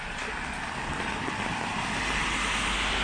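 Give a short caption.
Rain pattering and dripping close by.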